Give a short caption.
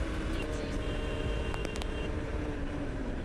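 Bajaj Pulsar RS200's single-cylinder engine running at road speed, heard under heavy wind noise on the rider's microphone.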